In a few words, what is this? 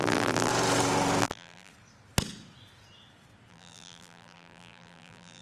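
engine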